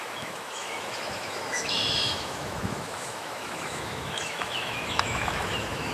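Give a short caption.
Outdoor ambience by a flooded wetland with carp spawning in the shallows.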